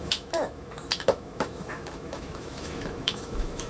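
Felt-tip marker writing on a small hand-held sheet of paper: a scatter of short, quiet scratches and clicks, with one brief falling squeak about half a second in.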